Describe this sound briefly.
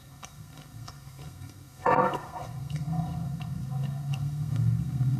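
A person chewing and biting broccoli, with faint wet mouth sounds.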